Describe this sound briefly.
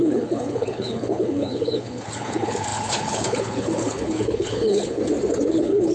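Domestic pigeons in a loft cooing continuously, several voices overlapping, with short high chirps from a smaller bird repeating above them. A steady low hum sits underneath.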